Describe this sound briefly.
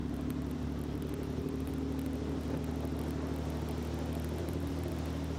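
Engine of a rigid inflatable boat running steadily while the boat is under way, a constant low drone that holds one pitch.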